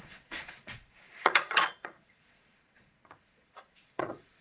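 Sharp knocks and metal scraping as the loosened aluminium plates and gantry of a homemade CNC machine are knocked and shifted. The loudest is a ringing clatter about one and a half seconds in, with another knock near the end.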